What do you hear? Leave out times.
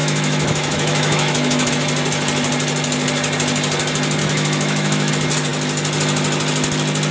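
Vibrating table under a steel mould of fresh concrete, its motor running with a steady hum while it shakes the concrete to compact it.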